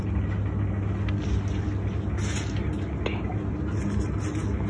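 A steady low electrical hum, with faint rustling of leaves and stems as a hand adjusts the flower arrangement, a little after two seconds in and again near the end.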